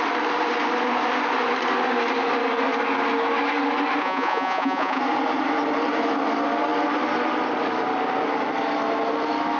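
Several Legends cars' motorcycle engines running together at steady revs while the field circles under caution. Their pitches drift slowly and climb near the end.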